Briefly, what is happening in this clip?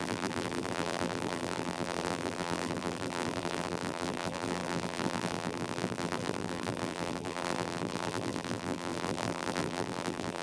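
Steady wind noise rushing over the microphone of a camera moving at road speed, with vehicle engine and road noise underneath.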